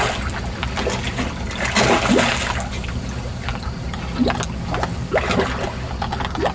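Water splashing and trickling at a boat's side as a hooked fish is brought in to the surface on a line, with the loudest splashes about one and a half seconds in. A steady low hum runs underneath.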